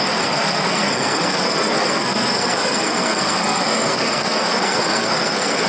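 Steady, high-pitched insect chorus: two continuous trills at different pitches over a faint hiss.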